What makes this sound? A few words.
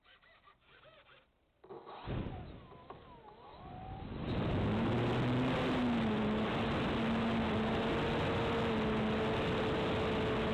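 model airplane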